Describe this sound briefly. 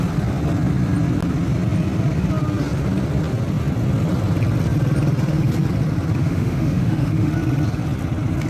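Street traffic over a level crossing: motorcycles and a car passing, their engines making a steady, loud low noise.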